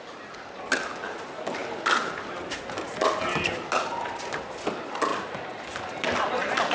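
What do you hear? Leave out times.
Paddles hitting a plastic pickleball during a rally: sharp pops, about half a dozen, at uneven intervals.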